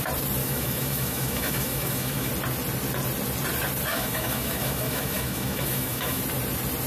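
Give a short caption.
Metal spatula stirring a flour-and-butter roux in a cast-iron skillet: scattered clicks and scrapes of the blade against the pan over a low, steady sizzle.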